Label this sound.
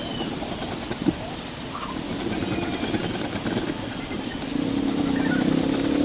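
grater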